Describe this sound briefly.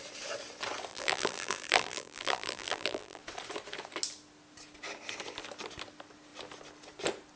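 Hands rummaging in a cardboard box of 18650 lithium-ion cells.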